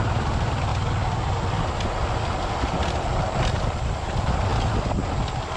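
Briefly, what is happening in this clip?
Motorcycle engine running while being ridden, with wind buffeting the camera's microphone.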